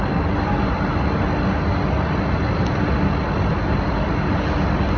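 Steady low rumbling background noise with a faint hum, like machinery or ventilation running, and a faint click about two and a half seconds in.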